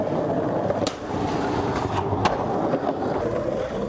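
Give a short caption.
Skateboard wheels rolling on rough concrete with a steady rumble, broken by sharp clacks of the board's tail popping and the board slapping down on landings, over several short runs.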